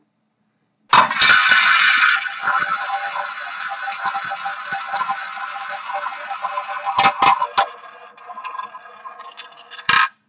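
A small tabletop roulette wheel is spun by hand about a second in. Its ball runs around the bowl in a steady rattling whir that slowly fades. Two sharp clacks come about seven seconds in, then lighter ticking as the ball slows and settles.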